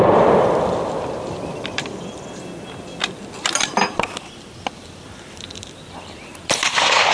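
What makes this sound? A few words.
rifle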